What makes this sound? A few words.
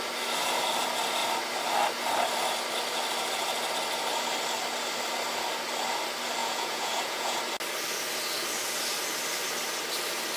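lathe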